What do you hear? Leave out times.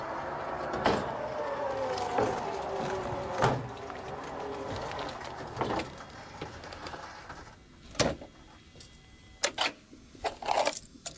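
Battery-powered stand-on mower's electric drive motors whining, the pitch sliding up and down as it speeds up, slows and turns, in two spells. Sharp knocks and clanks come in between and through the last part as it rolls up the ramp onto the trailer.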